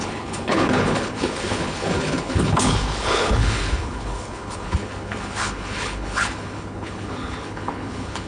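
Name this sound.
body movement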